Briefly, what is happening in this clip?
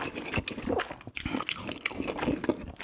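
Close-up eating sounds from a bowl of spicy ramyeon noodles: several noisy slurps.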